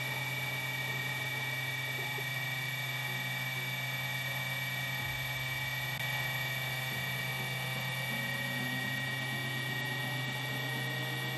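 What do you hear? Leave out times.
CNC milling machine cutting a brass electrode with an end mill: a steady spindle whine, with the axis motors gliding up and down in pitch as the cutter follows the curved toolpath.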